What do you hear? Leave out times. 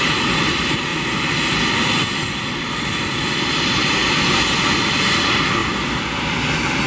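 Jet airliner engines running at taxi power: a steady rushing engine noise.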